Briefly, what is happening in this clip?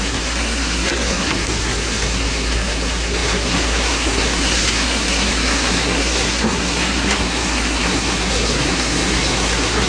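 Excavator's diesel engine running steadily under a constant rushing noise, with a few light knocks.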